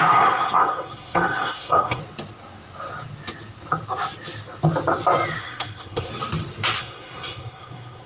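Hands kneading mashed-potato dough in a glass bowl: irregular squishing and rubbing, with knocks of hands and dough against the glass. The loudest is a sharp knock just after the start, and the sounds thin out toward the end as the dough is formed into a ball.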